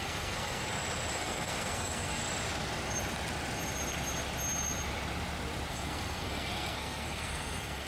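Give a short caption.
Small center-cab diesel switcher locomotive running steadily at low speed as it backs into the engine house, a constant low engine rumble.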